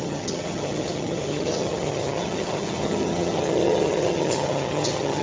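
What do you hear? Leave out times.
A steady mechanical hum with several low held tones, with a few faint light clicks of a spoon against a plastic plate.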